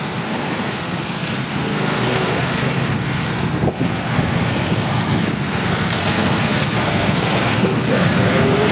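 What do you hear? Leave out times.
Street traffic with a steady low engine hum throughout.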